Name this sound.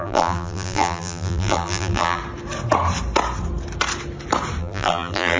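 knocks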